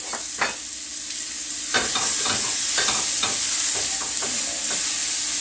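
Bell pepper strips sizzling in a stainless steel pot, with tongs clicking and knocking against the pot as the peppers are stirred.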